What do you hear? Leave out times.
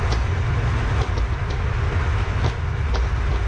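Motor of a small aluminium river boat running steadily under way, a constant deep drone with water rushing past the hull.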